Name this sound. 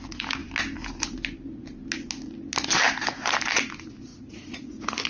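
plastic packet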